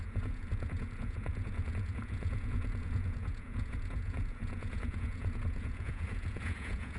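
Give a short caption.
Wind rushing over a skydiver's camera microphone: a steady low rumble with a hiss over it.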